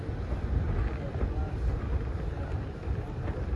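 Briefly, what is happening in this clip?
Steam-hauled passenger train rolling slowly, heard from on board a carriage: a steady low running rumble, with wind buffeting the microphone and a few faint clicks.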